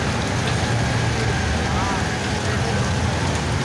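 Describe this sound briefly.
Steady city street traffic noise heard from a moving bicycle.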